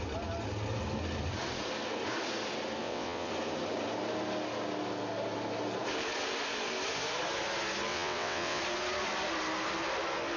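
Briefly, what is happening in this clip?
Pro Stock drag racing cars' V8 engines running loud at the starting line.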